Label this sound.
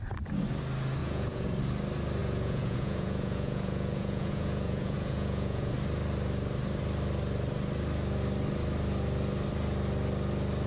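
lawn tractor engine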